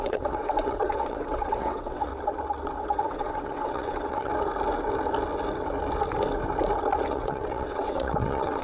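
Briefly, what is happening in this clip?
Bicycle rolling along a rough dirt trail: a steady rushing noise.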